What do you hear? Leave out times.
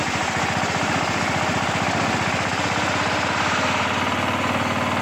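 Small engine of a walk-behind maize harvester running steadily while the machine works through standing maize.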